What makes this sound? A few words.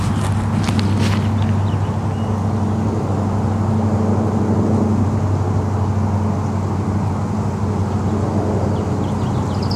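footsteps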